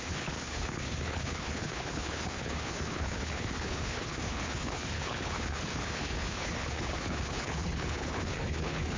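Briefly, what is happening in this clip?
Heavy rain pouring onto paving stones and a wet road, a dense steady hiss.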